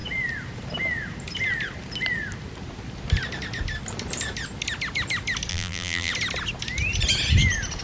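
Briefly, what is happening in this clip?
A songbird singing.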